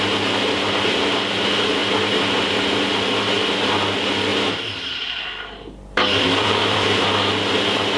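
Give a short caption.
Ninja blender motor running at full speed, blending pineapple chunks with water.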